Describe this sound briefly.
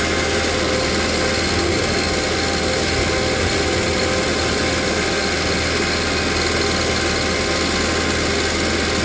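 Bucket truck engine idling steadily while the Altec aerial boom is worked, with a steady whine over the engine hum from the hydraulics driving the boom.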